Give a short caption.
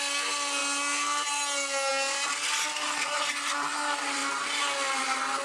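Chicago Electric oscillating multi-tool with a carbide masonry blade grinding thick old mortar off the back of a floor tile.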